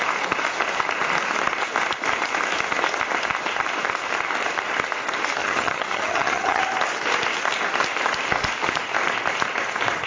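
Audience applauding steadily after a live dance performance.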